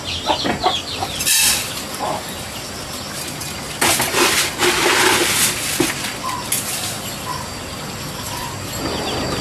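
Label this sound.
chicken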